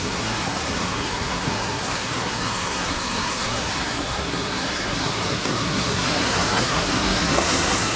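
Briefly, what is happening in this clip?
Ocean surf washing onto a beach, with wind buffeting the microphone.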